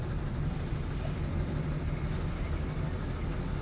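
Overland truck's engine running with a steady low rumble, heard from inside the truck in slow city traffic. Brief faint hisses come about a second in and again a little past halfway.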